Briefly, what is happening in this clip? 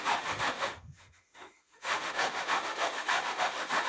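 Hand saw cutting through wooden crib slats in long runs of quick back-and-forth strokes, broken by short pauses.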